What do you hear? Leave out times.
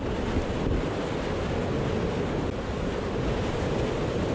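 Loud, steady rush of whitewater rapids heard at close range from a kayak through an action camera's microphone, with wind and water buffeting the mic.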